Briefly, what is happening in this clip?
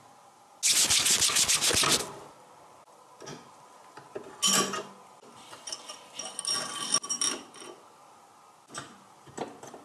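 Metal-on-metal scraping and grating as screws are worked out and the sheet-metal housing of a 1920s Pathé Baby projector is worked loose. The strokes come in separate bursts: a quick, evenly spaced run of short strokes.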